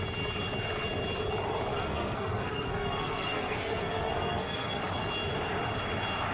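Aérospatiale Alouette III helicopter with a Turbomeca Artouste turboshaft, hovering low. The turbine gives a steady high whine of several tones over the constant rush of the main and tail rotors.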